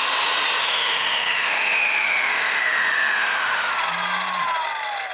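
Skilsaw corded circular saw running with no load, powered from a power inverter wired to the tractor's batteries. Its whine falls steadily in pitch throughout, from high to low.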